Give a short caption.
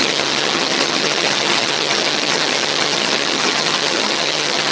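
Whitewater rapids on a creek running about 1,820 cfs: a steady, unbroken rush of churning water.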